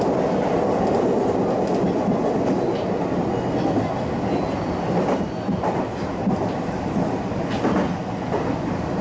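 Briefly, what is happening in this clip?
Meitetsu electric commuter train running along the track, heard from the front of the car: a steady rumble of wheels on rail, with a few sharp clicks from the rails now and then.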